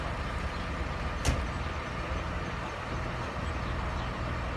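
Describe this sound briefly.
Fire trucks' diesel engines idling.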